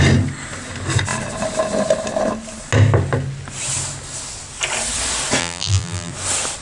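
Handling sounds of a plate being set on a table: a rustling scrape at the start, a sharp knock of the plate meeting the tabletop about two and a half seconds in, then faint rubbing and a few small clicks.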